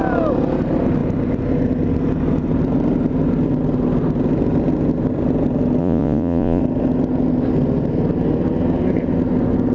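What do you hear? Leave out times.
Motorcycle engine cruising at a steady speed, heard from on board with wind rushing past, the engine note holding steady.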